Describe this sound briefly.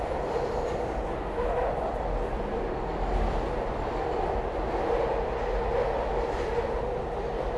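Inside a SEPTA Market-Frankford Line subway car running along the track: a steady rumble of wheels on rail with a constant hum through it.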